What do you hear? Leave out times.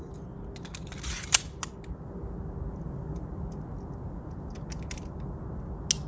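Makarov pistol being handled.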